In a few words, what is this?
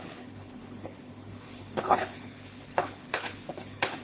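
spoon and pan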